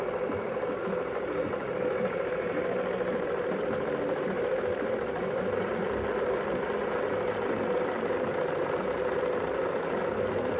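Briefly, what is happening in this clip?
Small model steam engine running steadily on test.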